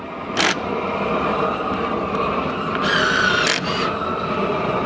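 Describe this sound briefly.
Cordless drill/driver driving screws into wooden window trim in several short bursts.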